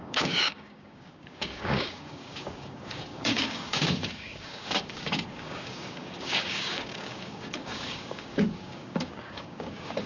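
A cordless framing nailer fires once about half a second in, the loudest sound. Scattered knocks and thumps of lumber being handled on the roof framing follow.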